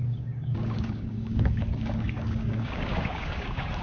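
Pedal-drive fishing kayak under way: water rushing along the hull over a steady low hum from the drive, the rushing growing louder about three seconds in.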